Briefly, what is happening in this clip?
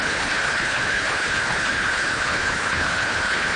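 T-Rex 600 RC helicopter in flight, heard from a camera mounted on its own landing skid: a loud, overloaded rush of rotor and drivetrain noise with a steady high whine.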